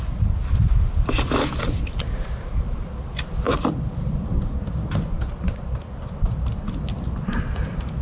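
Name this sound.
tapping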